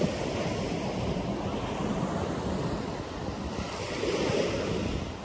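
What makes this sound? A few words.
ocean waves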